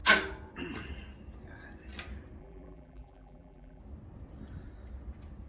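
Mountain bike tire being worked onto its rim by hand: a loud, sharp rubbery snap at about half a second, a short squeak falling in pitch just after, and a second, smaller snap about two seconds later.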